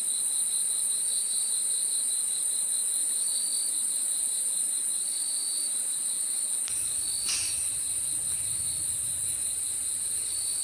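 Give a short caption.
Night insect chorus: a steady high-pitched drone of insects.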